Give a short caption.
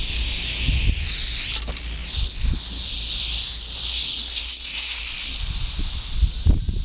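Albino Western diamondback rattlesnake shaking its tail rattle.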